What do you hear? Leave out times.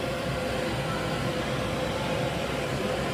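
Steady mechanical hum filling an indoor ice arena, with a constant faint tone running through it.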